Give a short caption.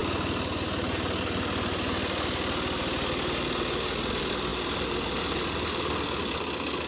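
Swaraj 744 FE tractor's three-cylinder diesel engine running steadily at low speed while the tractor is reversed.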